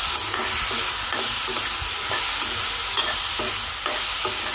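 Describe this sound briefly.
Capsicum and onion sizzling in a hot kadai while a steel spoon stirs them.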